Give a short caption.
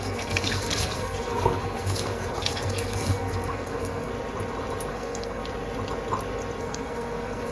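Chopped garlic frying gently in oil in a nonstick wok, a soft sizzle with scattered crackles, over a steady hum.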